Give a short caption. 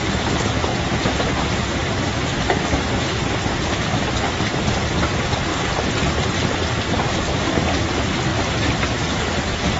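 Heavy rain falling steadily on a camper's roof, heard from inside: an even hiss with scattered single drops ticking through it.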